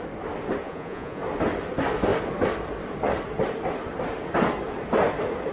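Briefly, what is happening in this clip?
Indian express train's coaches rolling over rail joints and points as the train enters a station, with irregular clanks and knocks from the wheels over a steady rushing noise.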